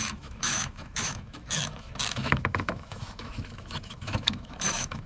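Hand ratchet clicking in short bursts, about two strokes a second, as a Torx bolt holding the wheel-well flare and splash guard is backed out; the clicking eases off for a moment in the middle, then comes back in a quick run near the end.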